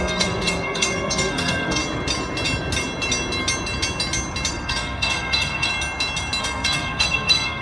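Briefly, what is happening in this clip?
Grade-crossing warning bells ringing steadily with a fast, even strike.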